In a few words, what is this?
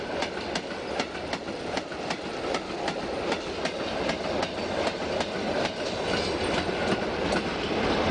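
freight train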